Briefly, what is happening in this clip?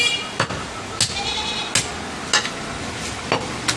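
Meat cleaver chopping goat meat on a wooden chopping block in sharp, irregular strokes, with goats bleating again and again between the chops.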